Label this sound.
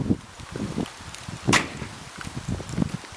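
ambient noise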